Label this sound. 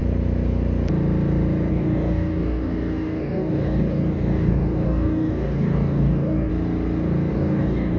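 engine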